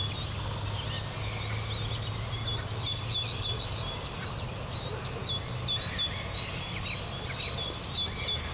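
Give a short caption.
Dawn chorus of several songbirds singing at once, dominated by fast series of short, high repeated notes, over a steady low background hum.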